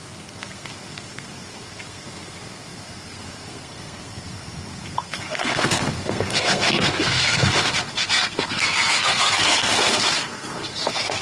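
Kayak paddle strokes in calm water: the blades dipping and splashing, with drips and knocks, starting about five seconds in after a quiet stretch and easing off near the end.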